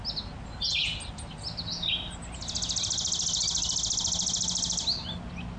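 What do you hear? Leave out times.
Small songbirds, chickadees among them, calling with many short high chirps.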